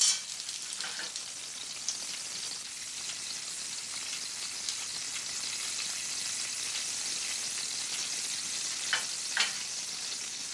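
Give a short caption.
Steady sizzling of food frying.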